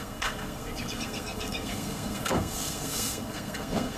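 A small bird chirps a quick run of short high notes about a second in. Halfway through, a single sharp knock as a metal socket rail is set down on a wooden table, with a few light handling clicks near the start.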